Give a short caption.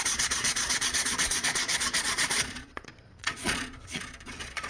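Close handling noise: a hand rubbing and scraping right at the microphone, with scattered clicks.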